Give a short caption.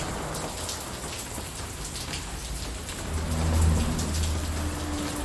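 Steady rain from a thunderstorm recording.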